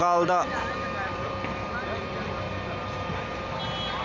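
A man's narrating voice stops about half a second in. The field sound of the street at a building fire follows: a steady noise with a faint steady hum and scattered, distant voices of onlookers.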